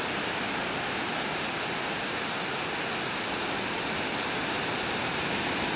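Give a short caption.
Ocean surf breaking on a sandy beach.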